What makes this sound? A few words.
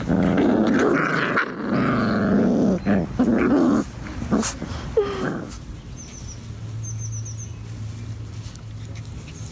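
puppy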